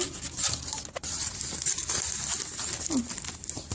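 Foil wrapper of a Kinder Surprise chocolate egg being peeled off and crumpled by hand: a continuous crinkling full of sharp crackles, stopping just before the end.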